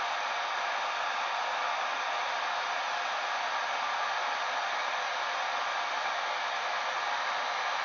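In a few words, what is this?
heat gun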